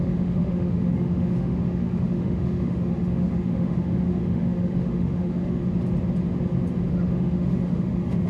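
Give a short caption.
Steady cabin drone inside an Airbus A320 on the ground: a constant low hum from the aircraft's running systems or engines, with a few faint clicks.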